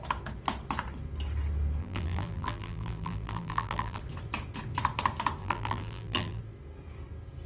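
Metal spoon beating raw egg mixture in a stainless steel bowl: quick, uneven clinks of the spoon against the bowl, several a second, ending with one louder clink about six seconds in.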